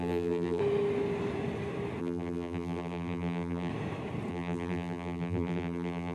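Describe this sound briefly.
WAP-7 electric locomotive and its passenger coaches passing at speed.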